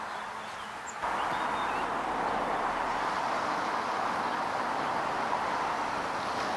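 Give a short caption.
Steady roar of passing road traffic.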